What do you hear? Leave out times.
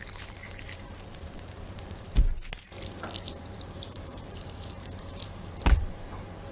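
Scattered drip-like clicks and crackles over a steady low hum.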